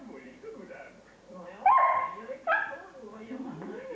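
A beagle barking twice in play, high-pitched: a longer bark about two seconds in, then a shorter one just after.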